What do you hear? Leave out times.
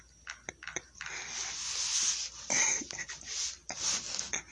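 Small dog eating from a plastic bowl: irregular crunches and clicks of chewing. There are a few louder knocks.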